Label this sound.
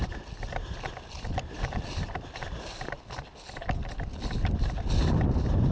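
footsteps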